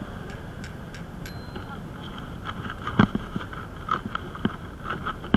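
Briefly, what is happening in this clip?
Bicycle rattling over a rough lane: irregular faint clicks and knocks from the bike and its handlebar-mounted camera.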